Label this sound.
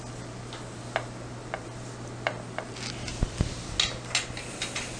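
craft tool handling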